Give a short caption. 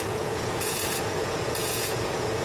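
Repeated hand strokes rubbing or scraping against a hard surface.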